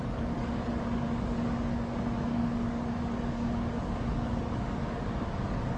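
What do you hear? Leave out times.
Tokaido Shinkansen train standing at the platform with its doors open, its air conditioning and onboard equipment running: a steady hum with a constant low tone over a wash of station noise.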